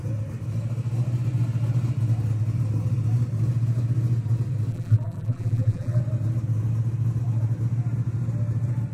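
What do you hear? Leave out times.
Drag-race 1997 Chevrolet Camaro's engine idling loudly and steadily, with a low, even note.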